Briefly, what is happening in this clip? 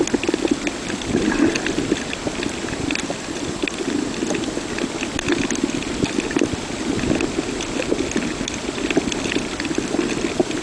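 Underwater ambience picked up by a diving camera: a steady muffled low rumble with scattered sharp clicks and pops.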